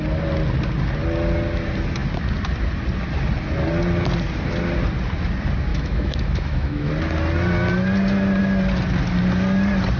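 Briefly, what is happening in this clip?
A vehicle's engine running in gear while it drives slowly over a rough dirt track, heard from inside the cab under a steady rumble of road and tyre noise. The engine note rises and falls several times as it revs up and eases off.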